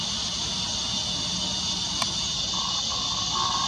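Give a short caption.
Steady shrill chorus of insects at dusk, an unbroken high hiss.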